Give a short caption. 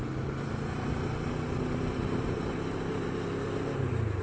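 Kawasaki Versys 650's parallel-twin engine running on the road, its note rising and falling with the throttle, under steady wind noise on the microphone.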